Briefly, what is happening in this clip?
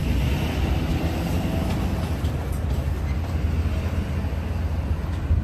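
Railroad grade-crossing sounds: a steady low rumble while the gates rise.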